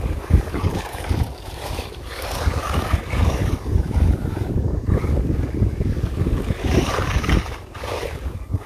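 WLToys 12427/12428 electric RC truck driving over brick paving and dry leaves: its motor and tyres get louder about two seconds in and again around seven seconds, over a constant low wind rumble on the microphone.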